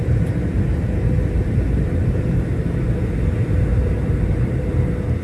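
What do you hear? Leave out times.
Cabin noise of an Airbus A320 jet airliner in flight, heard from a window seat near the engine: a steady, loud rumble and rush of jet engine and airflow.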